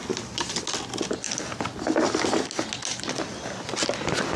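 Handling noise close to the microphone: scattered irregular clicks, taps and rustles as plastic doll toys and the phone are moved about.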